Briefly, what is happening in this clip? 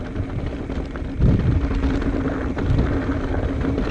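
Commencal Meta Trail 29 mountain bike rolling down a rocky alpine trail: tyres rattling over rock, with wind rumbling on the microphone and a steady hum underneath.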